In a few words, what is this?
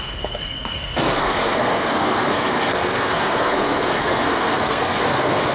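stream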